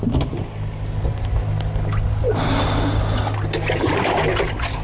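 Water splashing and trickling in a boat's live well as a hand reaches in to grab a bass, with a louder splash about two and a half seconds in and again around four seconds in. A steady low hum runs underneath.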